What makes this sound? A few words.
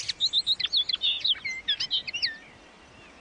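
bird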